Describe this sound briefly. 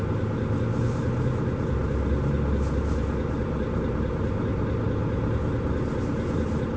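Cabin noise inside a Mercedes-Benz Conecto G articulated city bus: the engine runs steadily at low revs.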